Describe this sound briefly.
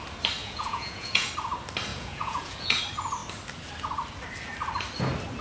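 Jute leaves being plucked from their stems by hand, with crisp snaps and rustles of the leafy stalks.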